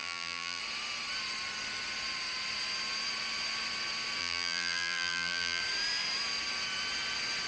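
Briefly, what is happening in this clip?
Pavo30 FPV cinewhoop's 3800 KV brushless motors and propellers whining in flight, heard close up from the onboard camera. Several tones rise and fall together with the throttle.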